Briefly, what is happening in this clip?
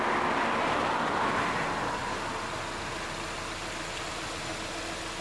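Road traffic.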